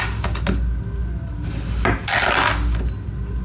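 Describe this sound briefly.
Steel knife blade cutting down through packed kinetic sand: short crunchy slices, each ending as the blade meets the tabletop.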